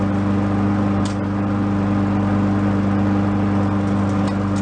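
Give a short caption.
Craftsman push mower's small single-cylinder engine running at a steady speed on a test run.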